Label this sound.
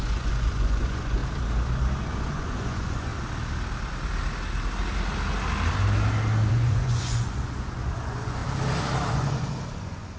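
vehicle engine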